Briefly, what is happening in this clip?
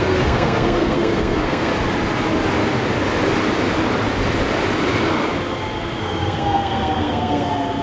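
A JR West electric commuter train running past at close range: a steady, loud rumble of wheels on rail.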